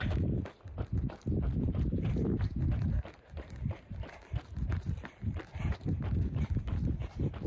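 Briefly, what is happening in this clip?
Running shoes striking asphalt in a quick steady stride, a runner's footfalls heard through a handheld phone.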